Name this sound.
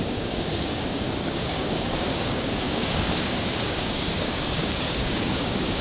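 rapids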